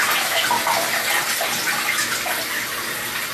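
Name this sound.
pouring water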